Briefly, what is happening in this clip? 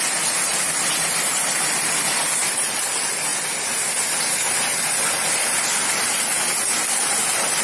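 Plastic cling film crinkling and rustling as a sandwich is wrapped tightly and pressed by hand, a soft continuous crackle with small ticks.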